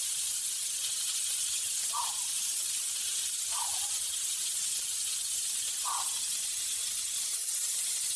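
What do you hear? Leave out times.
Lamb chops sizzling on a hot ridged grill pan, a steady high hiss. A few faint, short, falling chirps sound now and then over it.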